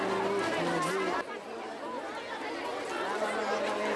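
Several people talking at once, a crowd's chatter. The level drops suddenly about one and a half seconds in, then slowly builds again.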